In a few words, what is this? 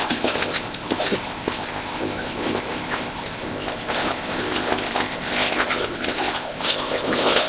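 water lapping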